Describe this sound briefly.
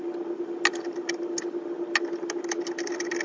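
Small silver ring being sanded by hand with an abrasive stick or file: a dry scratching of abrasive on metal.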